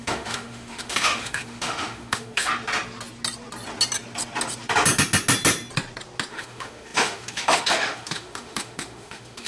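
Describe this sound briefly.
Dishes, bowls and metal utensils clattering and clinking in a busy restaurant kitchen.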